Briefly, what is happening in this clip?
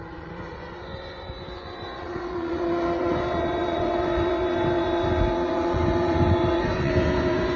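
Motor and propeller of a Pilot-RC Laser 67-inch radio-controlled aerobatic plane in flight, a steady droning note.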